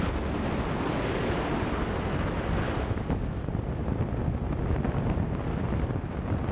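Steady wind rush on the microphone of a camera riding on an adventure motorcycle at road speed, with the bike's engine and tyre noise blended in underneath.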